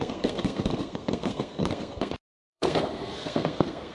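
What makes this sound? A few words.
fireworks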